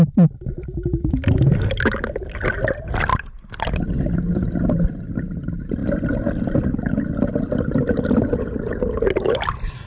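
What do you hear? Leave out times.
Water gurgling and sloshing around a camera in the sea.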